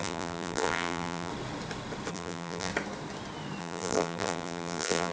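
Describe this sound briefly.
Scissors snipping at a stiff clear plastic packaging box, with irregular sharp clicks and crinkles of the plastic as it is cut and handled.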